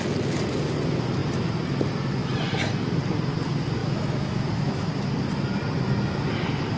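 Steady outdoor background rumble, like distant road traffic, with two brief faint high chirps about two and four seconds in.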